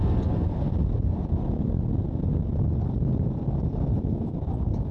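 Side-by-side utility vehicle driving along a dirt trail: its engine running steadily, mixed with wind buffeting the microphone in a dense low rumble with no clear pitch.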